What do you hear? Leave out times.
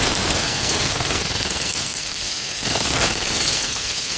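Water spraying on a car's bodywork during a hand wash: a steady high hiss, broken by several sudden cuts.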